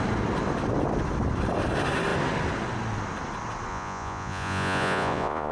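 1981 Buick Riviera's 3.8 L V6 running, heard from behind the car, with the engine pitch rising as it is revved about four and a half seconds in.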